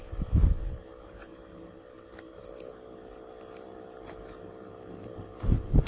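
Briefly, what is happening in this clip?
Steady hum of a computer fan, with a few faint clicks.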